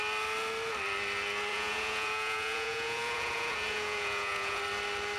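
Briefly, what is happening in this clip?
BMW S1000RR's inline-four engine at high revs on a track lap. Its pitch climbs and falls with throttle and gear changes.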